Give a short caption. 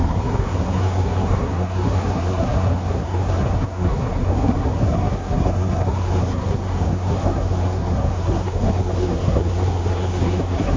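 Long-tail boat's engine running steadily at cruising speed, a loud constant drone with a deep hum, over the rush of water and spray along the hull.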